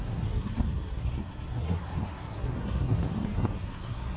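Semi truck's diesel engine running at a steady low idle, heard from inside the cab while the bobtail tractor creeps in reverse.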